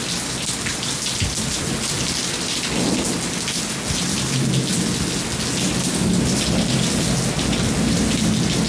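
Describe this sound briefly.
Steady rain with many close drops spattering.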